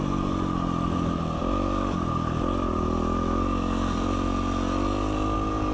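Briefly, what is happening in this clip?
Single-cylinder four-stroke engine of a 2012 Yamaha WR450F dirt bike, heard while riding.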